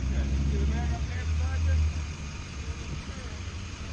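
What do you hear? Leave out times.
Downtown street traffic with a vehicle engine running and low wind rumble, and faint indistinct voices.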